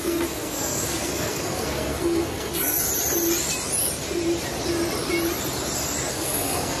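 RC race cars running laps on a clay dirt oval: a steady hiss of motors and tyres, with short beeps of one pitch recurring every second or so.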